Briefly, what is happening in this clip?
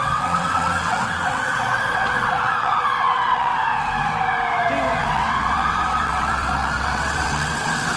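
Fire tanker truck's siren on a slow wail.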